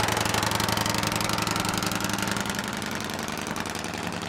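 The period engine of a replica Leyat Hélica propeller car running and driving its front propeller, a fast, even beat of firing strokes as the car rolls off.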